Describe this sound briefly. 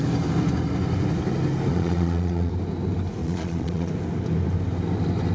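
Steady engine drone and tyre noise heard from inside an off-road vehicle's cabin as it drives along a rutted dirt track, with a few light knocks and rattles.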